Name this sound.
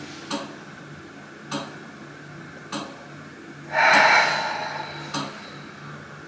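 dripping water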